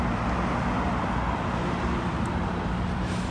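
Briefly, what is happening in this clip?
Road traffic: a steady low engine hum.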